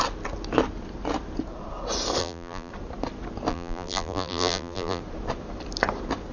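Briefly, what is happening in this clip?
A person chewing and biting crunchy vegetables and mushrooms close to the microphone: many small crisp crunches and mouth sounds, with a few short, louder hisses in between.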